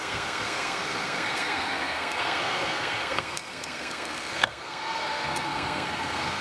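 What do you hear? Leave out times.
Metal clinks and knocks from handling a freshly removed electric-bike rear wheel and its axle parts, over steady workshop background noise that breaks off abruptly several times.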